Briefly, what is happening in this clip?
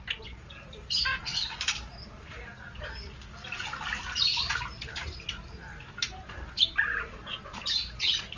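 Water splashing in a plastic bucket in short, irregular bursts as a pigeon is dipped and held in a malathion wash.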